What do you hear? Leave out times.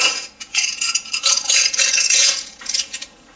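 Collapsible shot glasses being pushed back together and handled.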